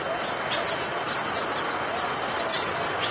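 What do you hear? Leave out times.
Nestling birds begging, thin high-pitched chirps repeated in quick runs over a steady background hiss.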